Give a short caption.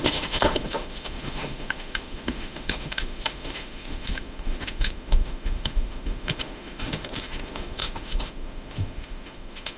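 The foil laminate pouch and inner layers of a phone's lithium-ion battery crinkling and crackling as they are peeled and torn apart by hand, with irregular sharp clicks and snaps.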